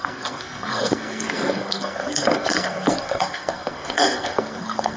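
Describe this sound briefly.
Metal spoon and chopsticks clinking and scraping against a ceramic bowl while eating.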